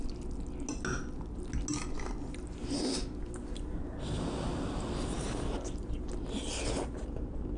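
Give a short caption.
Metal forks clinking and scraping on plates as spaghetti is twirled, with chewing close to the microphone. Sharp clicks come scattered throughout.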